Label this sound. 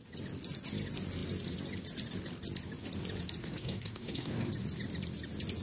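hummingbird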